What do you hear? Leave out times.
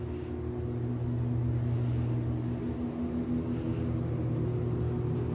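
Steady low machinery hum made of a few held tones.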